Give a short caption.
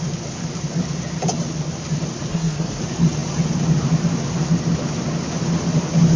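Rain falling on a car's roof and windscreen, mixed with wet-tyre hiss and a steady engine hum, heard from inside the cabin of a moving car.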